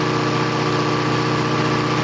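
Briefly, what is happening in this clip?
ASP FS400AR five-cylinder four-stroke radial model aircraft engine running steadily on its first run.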